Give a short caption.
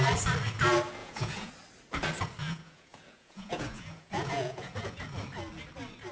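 A person's voice speaking in several short phrases with brief pauses, the words unclear.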